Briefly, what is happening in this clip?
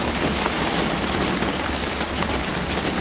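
Steady rain falling on a surface.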